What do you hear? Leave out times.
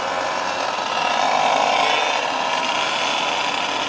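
High-revving small two-stroke engine of a stand-up Goped scooter, a tuned CY47 with a Know Fear expansion pipe, running with a high, buzzing whine that rises and falls with throttle.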